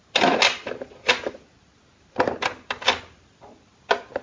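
Small plastic Num Noms toy pieces clicking and clattering as they are handled, in four short bursts.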